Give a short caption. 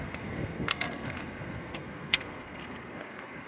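Footfalls of a hiker walking on a rocky mountain trail.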